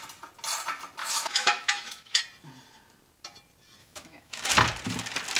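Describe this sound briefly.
Light metallic clinks and taps of hand tools and bolts against a dirt bike's metal skid plate. After a short pause, a long stretch of clear plastic bag rustling and crinkling as a new plastic skid plate is unwrapped.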